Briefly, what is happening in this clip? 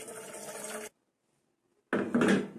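Kitchen cooking sounds: utensils clinking and scraping against a pot, with a few sharp knocks.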